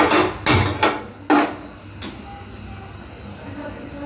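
Gas stove igniter clicking: about five sharp clicks at uneven intervals over the first two seconds, then quiet.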